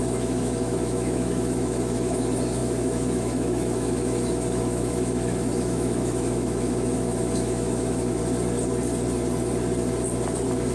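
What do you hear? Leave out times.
Aquarium equipment running: a steady pump hum under a constant wash of moving, bubbling water, unchanging throughout.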